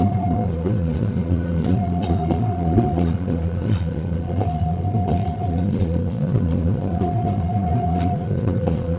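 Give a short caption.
Passenger train carriages rolling slowly past, with a steady low rumble and scattered wheel clicks over the rail joints.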